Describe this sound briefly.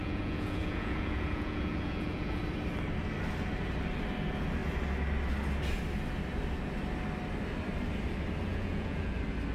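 Scania L113CRL city bus running on the road, a steady low engine rumble throughout.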